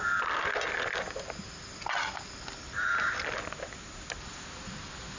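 A crow cawing: one long caw at the start, then two shorter caws about two and three seconds in, over a steady high insect drone.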